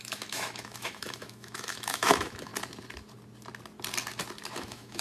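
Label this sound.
card pack wrapper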